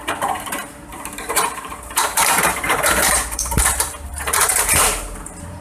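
Electric coconut-shell gouging machine running with a steady motor hum, its spinning cutter head scraping out coconut flesh pressed against it in irregular bursts from about one and a half seconds in to about five, with two sharp knocks.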